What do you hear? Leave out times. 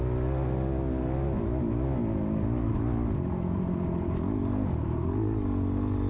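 Dirt bike engine revving up and down while being ridden, its pitch rising and falling repeatedly with throttle and gear changes.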